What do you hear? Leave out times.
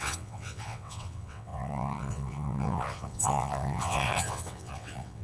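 Dog growling during a tug of war over a rope toy between a husky and a German Shorthaired Pointer.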